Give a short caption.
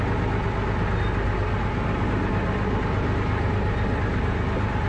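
IMT tractor's diesel engine running steadily under way, heard from inside the cab, with a steady low hum and a few faint clicks.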